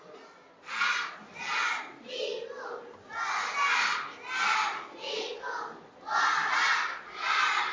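A large crowd of children shouting together in repeated loud bursts, roughly one a second, starting about half a second in.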